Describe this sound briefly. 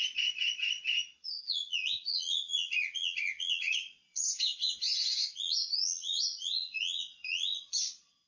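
Oriental magpie-robin (kacer) singing vigorously and almost without stopping: a varied run of rapid trills, chattering strings of notes and slurred whistles, broken by only brief pauses.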